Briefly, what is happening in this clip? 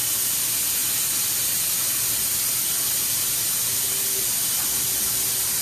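Hunter automatic molding machine running with a steady hiss and hum.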